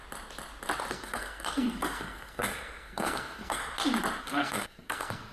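Table tennis ball rallied back and forth: a quick run of sharp clicks as the plastic ball strikes the rubber bats and bounces on the table, a few each second, echoing in a sports hall.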